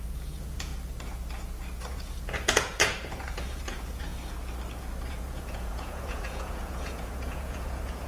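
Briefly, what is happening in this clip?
Small metal parts clicking and clinking against an aluminium transmission valve body as they are handled and fitted.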